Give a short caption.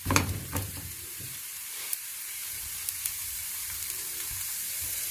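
Crêpe sizzling in a buttered non-stick frying pan over low heat.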